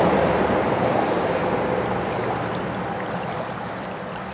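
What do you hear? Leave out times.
River water rushing, fading steadily.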